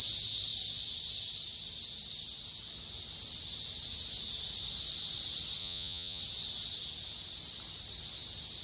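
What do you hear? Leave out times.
Dense chorus of Brood X periodical cicadas.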